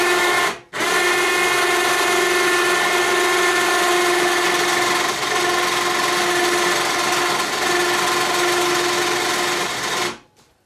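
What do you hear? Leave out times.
12-volt four-wheeler winch motor running steadily with a whine as it pays out and lowers a hanging wolf carcass of about 107 pounds.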